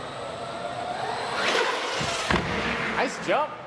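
RC monster truck motor whining and rising in pitch as the truck speeds up, then a sharp thump about two and a half seconds in as the truck hits something.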